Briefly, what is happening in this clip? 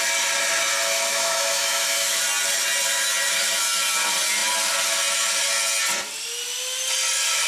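Angle grinder cutting into the steel wall of a gas tank, its motor whining steadily under load.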